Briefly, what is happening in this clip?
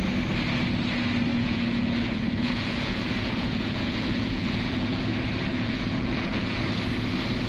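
Heavy rain beating on a car's windscreen and roof, heard from inside the cabin, over the steady hum of the car's engine and tyres on the wet road.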